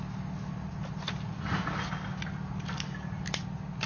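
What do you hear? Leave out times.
Sheet of paper rustling and crinkling as it is folded and wrapped around a cardboard toilet-paper roll, with a few sharp clicks.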